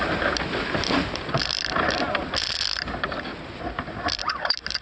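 Sailboat deck hardware at work: irregular clicks, ratcheting and short rasping runs as winches turn and sheets run through blocks, busiest in the first three seconds and thinning near the end.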